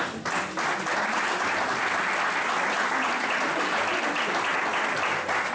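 Audience applauding: a few scattered claps that swell within about a second into steady, full applause.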